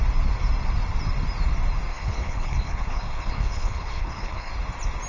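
Wind buffeting an outdoor microphone with an uneven low rumble, with faint, high, scattered chirps of small songbirds in the background.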